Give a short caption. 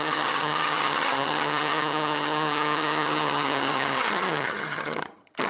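Countertop blender motor running steadily as it churns a thick, water-free mix of banana, papaya, powdered milk and ice cubes.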